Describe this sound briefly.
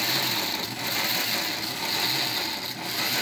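Oster Pro 1200 blender running its pre-set Food Chop/Salsa program, its blades chopping tomatoes, onion and jalapeño in the glass jar.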